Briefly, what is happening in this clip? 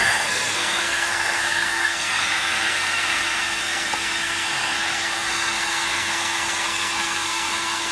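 Handheld electric heat gun blowing steadily, with a constant fan whine, pushing and drying alcohol ink across the painting surface.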